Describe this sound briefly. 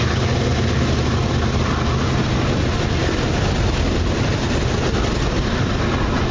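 Freight train of autorack cars rolling past, a steady rumble of steel wheels on rail.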